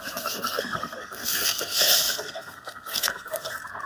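Beetal goat grazing, tearing and cropping grass in quick small snips. A single sharp click about three seconds in.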